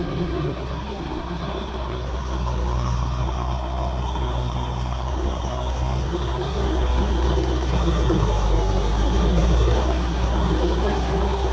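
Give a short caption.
Diesel engine of a Kubota M6040SU tractor running steadily while it pulls a rotary tiller through mud.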